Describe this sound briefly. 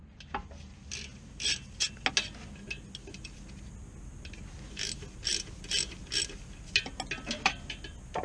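Hand ratchet clicking in short runs, with metal clinks and knocks, as the clutch pressure plate bolts are undone.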